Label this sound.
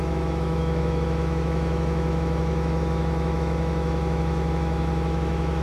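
engine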